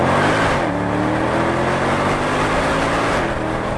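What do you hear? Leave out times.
Mercedes CLK63 AMG's M156 naturally aspirated V8 accelerating hard under load.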